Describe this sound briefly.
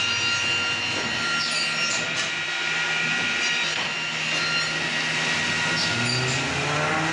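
CNC wood router spindle spinning up.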